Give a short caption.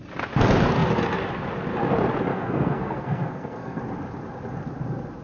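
A sharp thunderclap.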